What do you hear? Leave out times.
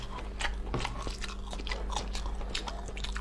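Close-miked chewing of braised pork knuckle: a steady run of small mouth clicks and smacks.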